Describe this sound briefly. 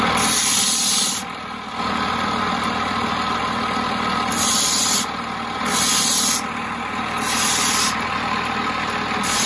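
Electric lapidary grinding disc spinning with a steady motor hum, while a quartz crystal point is pressed against its face in a dozen or so short passes.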